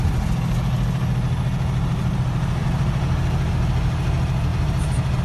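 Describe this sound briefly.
Steady low drone of a truck's engine and road noise, heard inside the cab while cruising at highway speed.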